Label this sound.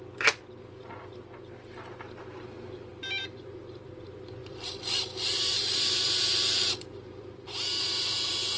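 servo motor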